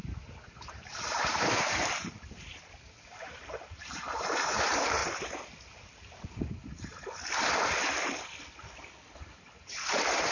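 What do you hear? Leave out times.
Ocean surf.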